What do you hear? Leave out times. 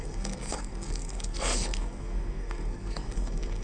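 Close-miked eating: biting and chewing barbecue-sauced fried chicken wings, with scattered sharp crunches and clicks of teeth on skin and bone. A steady low hum sits underneath.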